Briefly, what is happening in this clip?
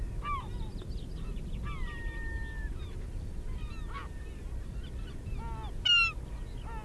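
Many short bird calls from a flock, some with a honking quality, over a steady low rumble.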